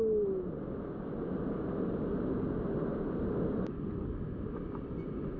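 Waterfall pouring into its plunge pool: a loud, steady rush of falling water. A brief falling vocal sound trails off in the first second, and a single click comes about four seconds in.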